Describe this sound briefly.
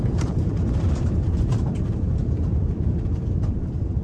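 Airliner cabin noise in an Airbus A330-900neo landing: a steady low rumble of airflow and its Rolls-Royce Trent 7000 engines.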